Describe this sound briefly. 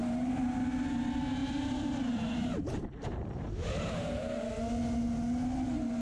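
FPV quadcopter's motors and propellers whining steadily under throttle.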